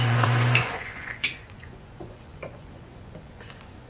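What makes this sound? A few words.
e-cigarette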